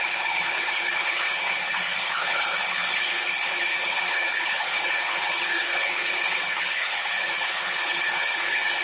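Small electric motor of a Haynes HM04R model engine kit running steadily, a constant whine as it turns the plastic gears, crankshaft and pistons, with an occasional faint click. It runs freely now that the belt tension has been eased, no longer struggling.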